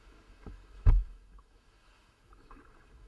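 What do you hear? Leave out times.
Wind buffeting the microphone and water splashing around the hull of a Hobie Cat catamaran, in uneven gusts. Several sharp knocks come in between.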